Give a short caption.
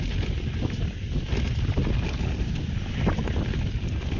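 Wind buffeting the microphone of a mountain biker's camera while riding, over a dense low rumble with many small clicks and rattles.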